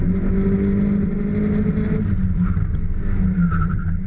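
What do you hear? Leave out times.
Race car engine heard onboard at speed. It climbs in pitch under acceleration and drops sharply at each of several gearchanges.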